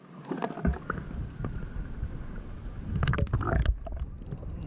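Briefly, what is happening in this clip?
Sea water sloshing and slapping against a waterproof action camera held at the surface.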